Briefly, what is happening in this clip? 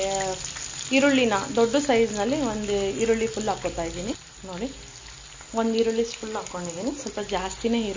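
Chopped onions and green chillies sizzling in hot oil in a non-stick pan while a silicone spatula stirs them. Wavering pitched sounds come and go over the frying.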